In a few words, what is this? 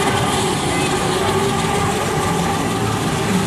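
vehicle motor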